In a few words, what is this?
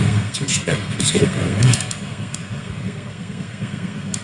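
keyboard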